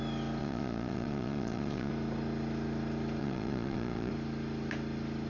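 A small electric motor running with a steady hum, with a single light click about four and a half seconds in.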